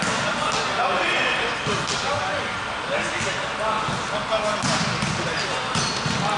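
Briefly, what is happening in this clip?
Players' voices calling and chattering across a large gym, broken by several sharp thumps of a volleyball.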